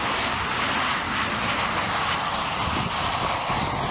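Twin jet engines of a Boeing 737 airliner on final approach, flaring to land: a loud, steady rushing roar with hiss.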